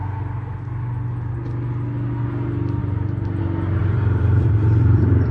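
Diesel locomotive engine idling on a stopped freight train: a low, steady drone that swells a little near the end.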